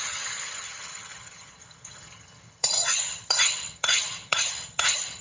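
Hot sesame oil with spluttered mustard seeds sizzling as it is poured onto brinjal thogaiyal, the hiss fading away over about two seconds. Then a spoon scrapes the small tempering pan six times, about two strokes a second, to get the last seeds out.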